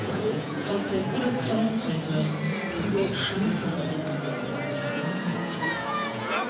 xmas-market, berlin, fun fair, december sounds
Berlin, Germany, 13 December 2010, 21:15